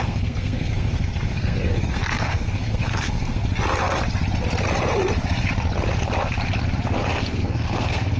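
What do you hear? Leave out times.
A heavy vehicle's engine idling steadily, with crude palm oil splashing as it pours from an overturned tanker onto the road. Voices talk in the background.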